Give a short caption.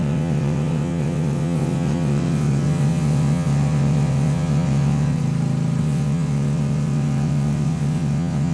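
Zero-turn lawnmower engine running steadily while the machine pushes dirt with its blade.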